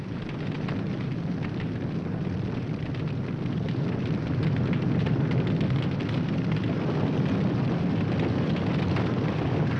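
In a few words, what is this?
forest fire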